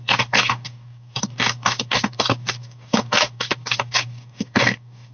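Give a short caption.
Tarot deck being shuffled by hand.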